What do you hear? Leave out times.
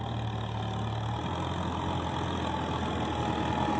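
Farm tractor engine running as it pushes soil with a front blade. It grows louder as the tractor comes close, and its note rises and falls a few times.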